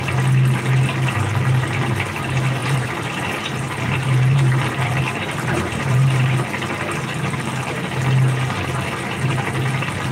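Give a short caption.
Egg curry gravy simmering in a frying pan on a gas stove, bubbling irregularly over a steady hiss.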